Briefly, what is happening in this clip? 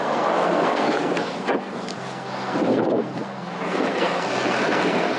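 Snowstorm wind buffeting the GoPro's microphone in rough, surging gusts, over a steady low hum.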